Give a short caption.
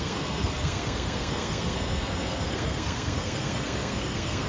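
Loud, steady rushing noise, heaviest in the low end, the kind made by wind on the microphone or by nearby rushing water or heavy rain.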